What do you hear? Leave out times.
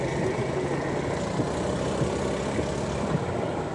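Engine of a rail motor trolley (motorodillo) running steadily, with a few sharp clicks over it.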